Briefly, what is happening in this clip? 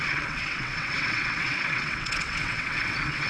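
Steady rush of wind over the microphone and tyre hum on tarmac from a road bike ridden at speed.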